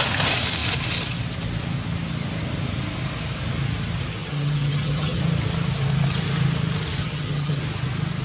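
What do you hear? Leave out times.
Steady outdoor background.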